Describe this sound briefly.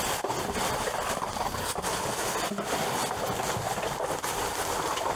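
Plastic bags and bubble wrap rustling and crinkling close up as gloved hands dig through the trash in a dumpster, a continuous crackle of many small crackles.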